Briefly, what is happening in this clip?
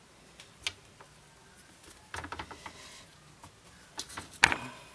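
Hand-stitching a bow grip with a needle and waxed thread: scattered light clicks and rustles as the thread is pulled through.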